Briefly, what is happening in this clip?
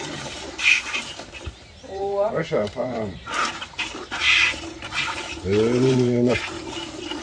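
Cow being hand-milked: repeated squirts of milk hitting the pail in quick, uneven strokes.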